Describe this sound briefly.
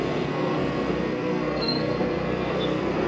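A motorcycle on the move: steady engine drone mixed with road noise.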